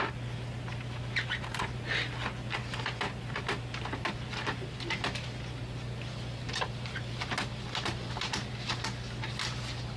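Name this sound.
printer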